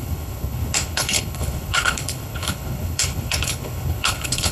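Ratchet wrench clicking in short runs of a few clicks each, with pauses between, as a bolt is turned.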